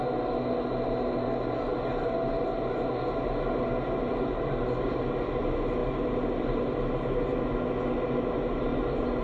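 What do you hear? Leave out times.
Indoor vertical wind tunnel running: a loud, steady rush of air through the flight chamber, with a constant hum of several tones from the fans underneath.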